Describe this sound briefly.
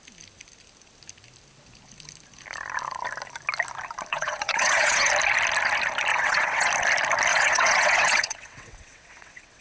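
Heard underwater: a faint crackle of scattered clicks.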